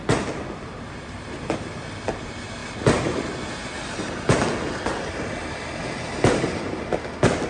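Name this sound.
fireworks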